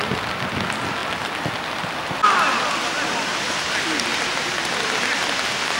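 Open-air ambience of a floodlit five-a-side football pitch picked up by a camera microphone: a steady hiss with faint distant shouts from players. About two and a half seconds in the background noise changes abruptly with a short jump in level, where one clip is cut to the next.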